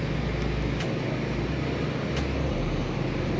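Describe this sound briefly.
Honda Winner X motorcycle running at a steady cruising speed, its engine hum mixed with steady wind and road noise.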